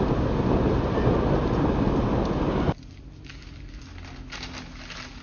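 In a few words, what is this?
rain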